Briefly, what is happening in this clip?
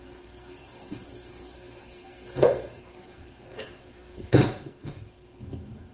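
Metal skillet and its strainer lid clanking.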